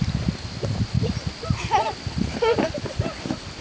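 German shepherd puppies play-fighting, with a few short whiny yelps around two and three seconds in over soft, irregular thumps and rustling.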